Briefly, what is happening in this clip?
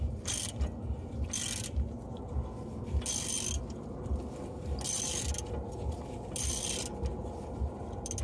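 Hand ratchet wrench being cranked on the car's suspension bolts, in a string of short bursts of clicking, with a low rhythmic pulsing underneath.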